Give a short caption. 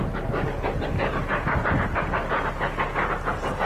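Narrow-gauge passenger cars rolling past, their wheels clicking over the rail joints in a quick, steady clickety-clack.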